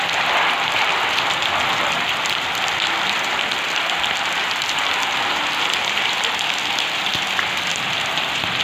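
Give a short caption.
Steady rain falling.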